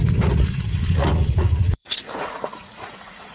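Wind buffeting the microphone, a heavy low fluttering rumble that cuts off suddenly about halfway through. After that it is much quieter, with a few light clicks and knocks.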